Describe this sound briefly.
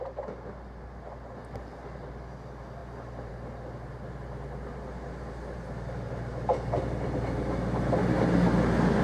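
A CrossCountry Voyager diesel multiple unit approaches.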